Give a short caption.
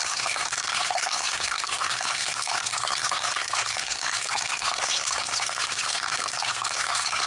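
A small stream running steadily, with a close, even trickling and babbling of water.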